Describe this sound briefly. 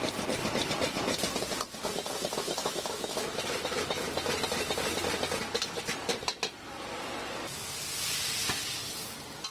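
Minced pork stir-frying in a wok: a steady sizzle with a steel ladle scraping and clanking against the wok many times. The sizzle swells into a louder hiss a few times.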